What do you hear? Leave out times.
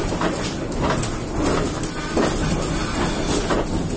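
Rail vehicle running along the track, its wheels clattering steadily over the rails.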